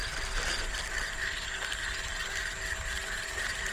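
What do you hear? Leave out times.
Spinning reel being cranked to retrieve the line, a steady whirring with fine rapid clicking, over a low rumble.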